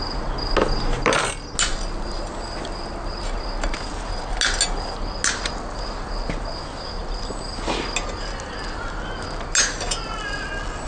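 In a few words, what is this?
insect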